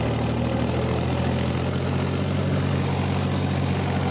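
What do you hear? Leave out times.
Mahindra 265 DI tractor's three-cylinder diesel engine running steadily at about 2000 rpm in fourth low gear, under load while pulling a nine-tine spring cultivator through the soil.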